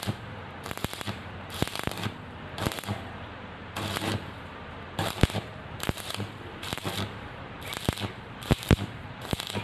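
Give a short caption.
Stick (arc) welding.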